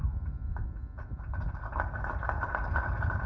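Crowd applauding, the clapping growing denser about one and a half seconds in, over a steady low rumble.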